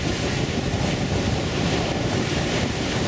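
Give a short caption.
Wind buffeting the microphone over the rush of sea water along a moving boat's hull.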